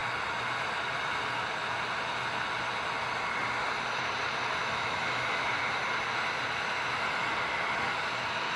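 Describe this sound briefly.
Heat gun blowing a steady rush of hot air, its fan motor humming, while it shrinks adhesive-lined heat-shrink tubing over a crimp connector.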